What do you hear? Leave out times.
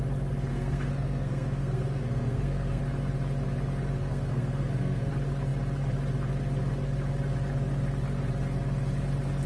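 A steady low hum from a small electric motor, even in level.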